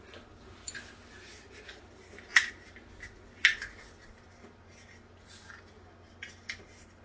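Small clicks and taps of a plastic pregnancy test stick being handled, with two sharper clicks about two and a half and three and a half seconds in.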